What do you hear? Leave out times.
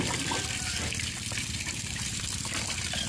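Hot scalding water sloshing and hissing in a large metal pot as chickens are stirred in it with a wooden stick before plucking.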